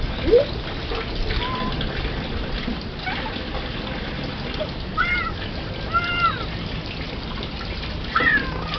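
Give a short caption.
Kittens meowing.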